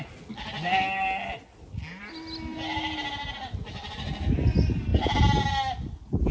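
Zwartbles sheep bleating: several separate bleats, one every second or two, with a low rumble under the later ones.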